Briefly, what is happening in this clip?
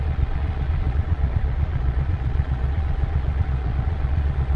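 Motorcycle engine running steadily at low revs, heard close up from a microphone on the bike.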